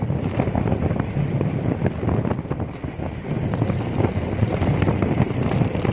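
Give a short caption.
Steady wind rush buffeting the microphone over the running noise of a moving motorcycle.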